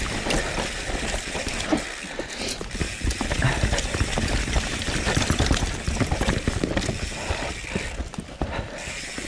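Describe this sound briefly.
Mountain bike descending a rough trail: the rear freehub ratchet buzzes and the chain and frame clatter over bumps, over a steady low rumble of tyres and wind.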